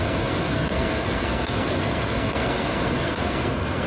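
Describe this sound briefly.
Blade chopping into a banana plant.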